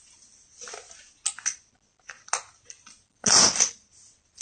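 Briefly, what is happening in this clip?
Gloved hands working during a waxing treatment: short rustles and small clicks.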